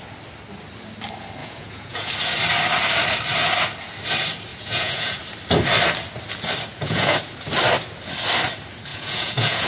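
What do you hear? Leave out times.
Gloved hand rubbing dried mad dog skullcap seed heads back and forth against a wire mesh screen in a wooden frame, breaking open the seed pods.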